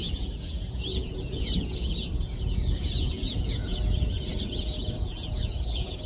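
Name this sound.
bird flock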